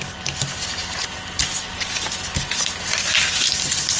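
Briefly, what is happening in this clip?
A sheet of origami paper rustling and crinkling as it is handled, turned over and creased.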